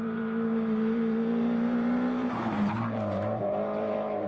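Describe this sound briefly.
Rally cars on a tarmac special stage, one after another, engines revving hard. The pitch climbs and drops again and again as the drivers go up and down through the gears and lift for the bends.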